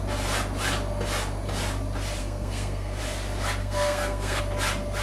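Wide paintbrush loaded with white oil paint being scrubbed back and forth across a canvas: a run of quick scratchy rubbing strokes, about two to three a second.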